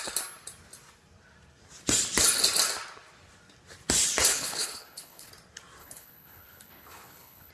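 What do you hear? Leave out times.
Gloved punches landing on a heavy punching bag, each setting its hanging chains jingling.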